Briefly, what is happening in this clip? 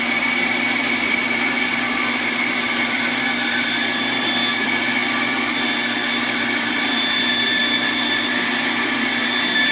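A 1 HP tilt-head band saw running steadily while its blade rips a wooden branch lengthwise: a constant motor hum with steady whining tones over the cutting noise.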